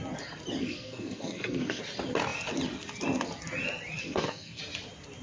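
Budgerigars chattering with soft warbles and short chirps, over a few sharp clicks; the loudest click comes about four seconds in.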